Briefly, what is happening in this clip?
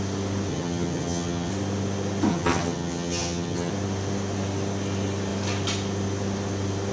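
Steady mechanical hum of commercial kitchen refrigerators and extraction equipment, with scattered short knocks and clicks of doors and equipment being handled.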